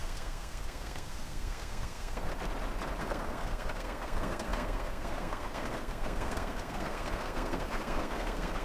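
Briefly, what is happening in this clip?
Rain falling on the roof and windows of a van, heard from inside the van as a steady patter of many small ticks over a low rumble.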